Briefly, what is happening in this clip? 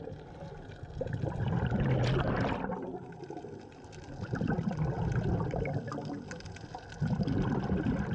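Scuba diver breathing through a regulator underwater.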